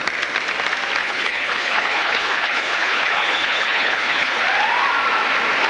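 Audience applauding in a large hall, steady clapping from many hands.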